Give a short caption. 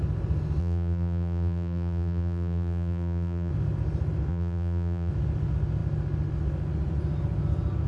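Steady low rumble and drone of a vehicle travelling at speed, heard from inside, with a few faint steady tones above the rumble.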